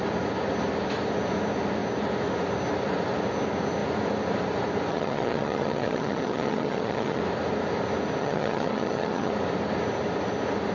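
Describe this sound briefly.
Steady, loud drone of ship's engine-room machinery, a constant roar of noise with a low hum running through it and no change in level.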